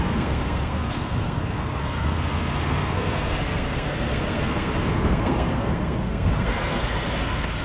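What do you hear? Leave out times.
A Kenworth long-hood conventional semi-truck pulling a dry-van trailer drives slowly past with its diesel engine running. The engine pitch shifts in steps as the truck goes by, over steady road and traffic noise.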